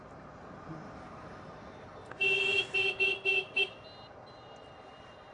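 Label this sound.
vehicle horn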